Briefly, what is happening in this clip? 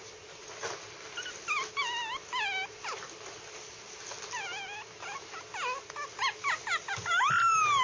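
Three-week-old Maltese puppy howling and whimpering.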